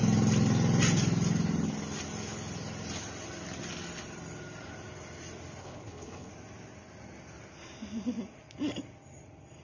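An engine droning, loudest in the first two seconds and then fading away. There are a couple of brief voice sounds near the end.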